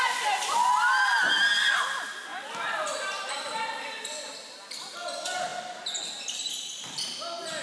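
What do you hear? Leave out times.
Basketball being dribbled and bouncing on a hardwood gym floor, with sneakers squeaking on the court and players and spectators calling out, in a large echoing gym.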